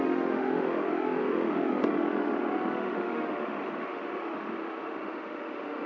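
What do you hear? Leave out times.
Yamaha Mio Soul scooter's single-cylinder four-stroke engine under way.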